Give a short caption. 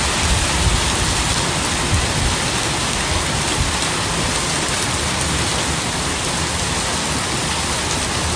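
Rain falling steadily as an even hiss.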